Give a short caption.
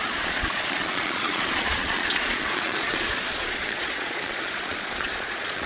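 A small stream running.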